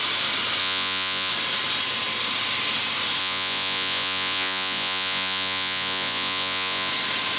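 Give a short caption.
Marble-processing machinery running wet: a multi-head slab polishing line, circular saw blades cutting marble slabs under water spray, and a grinding head working a marble block.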